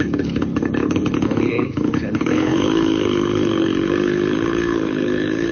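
Yamaha RX100's two-stroke single-cylinder engine running with a rapid, crackling beat. About two and a half seconds in it revs up to a steady, higher note as the bike takes up the strain of towing a tractor on a rope.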